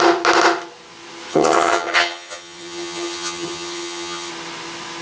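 Hammer tapping a small nail into a pine board: two quick runs of light taps, the second starting about a second in.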